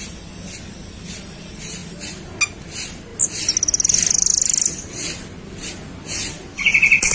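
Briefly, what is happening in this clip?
Caged rambatan doraemon (blue nuthatch) fluttering its wings in several loud, short bursts, with light ticking and short high calls.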